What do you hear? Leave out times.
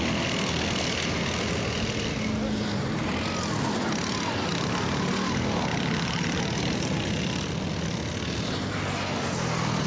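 Several autocross buggies racing on a dirt track, engines revving hard with rising and falling pitch as they shift and slide through the corners.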